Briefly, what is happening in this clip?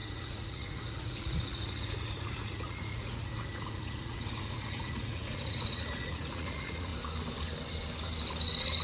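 Night insects such as crickets chirping in a steady, even pulse, with three louder shrill calls cutting in over them.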